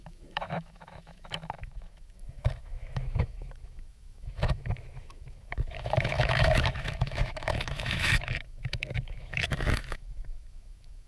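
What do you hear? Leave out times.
Underwater noise picked up through a GoPro's waterproof housing: muffled water movement with scattered knocks and scrapes.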